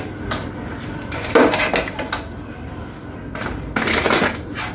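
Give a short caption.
Scattered clicks and knocks of small hard objects being handled and set down.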